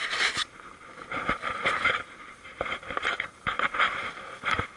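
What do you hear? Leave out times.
Scraping and rustling close to the microphone, with three sharp clicks: handling noise from the angler moving his gear.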